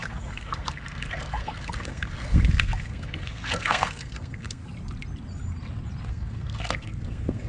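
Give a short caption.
Gloved hand swishing and stirring through gravel in shallow running water: splashing and sloshing, with scattered sharp clicks of pebbles knocking together.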